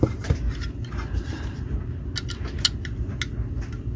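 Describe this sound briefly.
Scattered sharp plastic clicks and taps as a diecast display case is handled and a thin pin tool is pressed into holes in its black plastic base, over a steady low hum.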